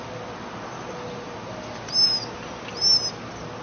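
Northern mockingbird chirps: three short, high chirps about a second apart in the second half, over a steady thin high-pitched hum.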